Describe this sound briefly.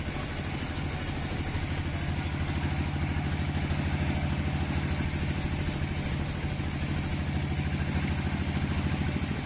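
Sawmill band saw running, its blade cutting lengthwise through a dry teak log: a steady low machine drone under a continuous high cutting noise.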